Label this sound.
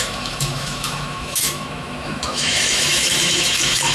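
water tap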